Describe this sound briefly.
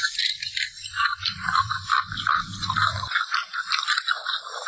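A person chewing food, with a dense run of small crunchy, wet clicks.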